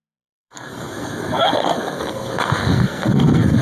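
A dog wading in shallow lake water, with faint sloshing around it and a few short gliding animal calls, about one and a half seconds in and again near the end.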